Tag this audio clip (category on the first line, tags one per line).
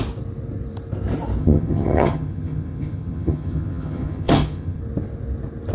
Sound effects > Objects / House appliances
refrigerator
close
door
foley
fridge
Phone-recording
open